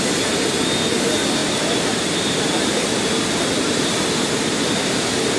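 Steady, loud industrial noise of steel-plant plant and machinery at an open hearth furnace being charged, with two faint steady hums running through it.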